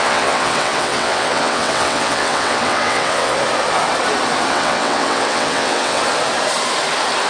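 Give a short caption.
Steady, loud rushing background noise of a shopping mall's indoor space, even throughout.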